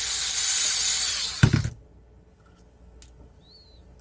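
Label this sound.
electric screwdriver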